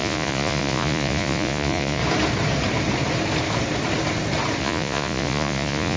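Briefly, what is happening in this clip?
Heavy downpour: rain pouring steadily and evenly.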